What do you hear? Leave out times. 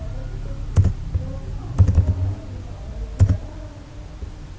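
Computer mouse clicking: about a dozen sharp single clicks at irregular intervals.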